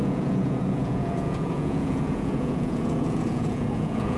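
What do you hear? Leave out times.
Tour coach's engine running steadily with road noise, heard from inside the cabin.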